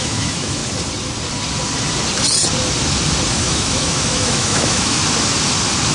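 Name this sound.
RC car motor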